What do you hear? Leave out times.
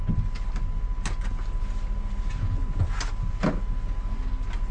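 Setra 516 coach's diesel engine idling with a steady low rumble, heard from inside the cab, with scattered light clicks.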